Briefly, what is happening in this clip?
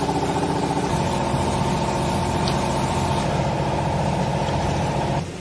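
A machine's motor running steadily with a fast, even churn.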